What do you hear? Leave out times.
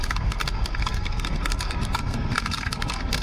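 Motorcycle riding in heavy rain: wind buffeting a bike-mounted microphone, rain striking it, and engine and wet-road tyre noise beneath.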